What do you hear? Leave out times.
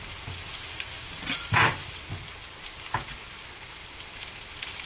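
Spatula scraping and tapping as fried rice is scooped from the pan and packed into a ceramic bowl, over a faint sizzle from the hot pan. It comes as scattered clinks and knocks.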